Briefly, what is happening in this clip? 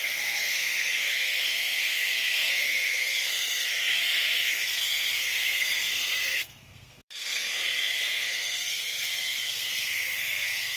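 High-pressure water jet from a pressure-washer spray gun hissing steadily as it blasts a car's tyre and alloy wheel.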